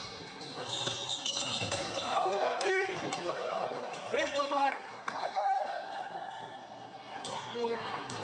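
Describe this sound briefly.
A handball bouncing repeatedly on a wooden sports-hall floor.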